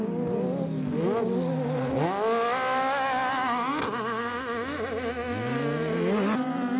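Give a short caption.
Engines of off-road race trucks revving hard and racing past on a dirt track, several at once, their pitch sweeping up and dropping over and over as they accelerate, shift and lift for corners, with a loose spray of dirt from the tyres.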